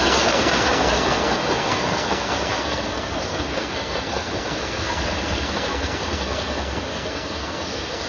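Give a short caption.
Freight train tank cars rolling past in a steady rumble, with the clicking of steel wheels over the rail joints.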